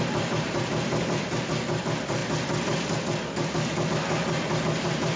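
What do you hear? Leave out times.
TRUMPF TruMatic 2020R CNC punch press punching a metal sheet in a rapid, even series of strokes over a steady machine drone.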